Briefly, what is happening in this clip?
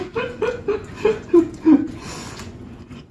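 A person laughing: a run of short, repeated laughs.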